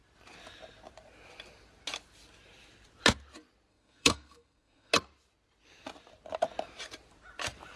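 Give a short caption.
Kobalt steel clamshell post-hole digger jabbed repeatedly into a post hole.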